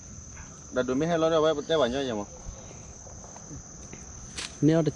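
Steady high-pitched insect chorus, a continuous trill like crickets, under men's voices talking briefly; two sharp clicks near the end.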